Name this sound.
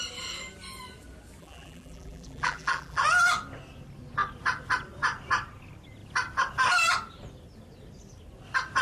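chicken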